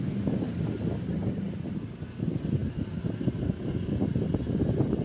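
Wind buffeting the microphone of a camera on a moving vehicle, a rough, uneven rumble, with the vehicle's engine running low underneath.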